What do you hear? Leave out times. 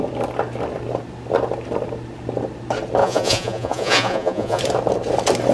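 A hand pushing drained chickpeas and chopped vegetables around a parchment-lined sheet pan: irregular rustling and crinkling of the parchment paper with light clicks of chickpeas rolling, over a steady low hum.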